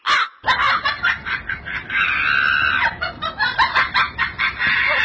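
Siberian husky vocalizing: a rapid run of high-pitched whining, yowling calls, with one long held note about two seconds in.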